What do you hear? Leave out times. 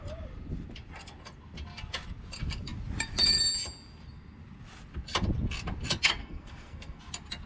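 Wrench and steel brake parts of a car's rear disc brake clinking and knocking irregularly during hand work on the caliper bracket and rotor.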